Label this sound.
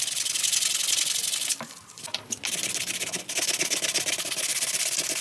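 sandpaper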